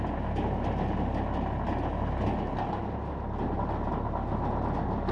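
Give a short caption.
Tractor engine running steadily to drive an almost 30-year-old Klapi-Tuiko guillotine firewood processor.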